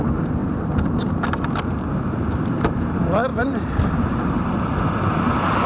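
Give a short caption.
Steady road and wind rush from a pedalled velomobile rolling on pavement.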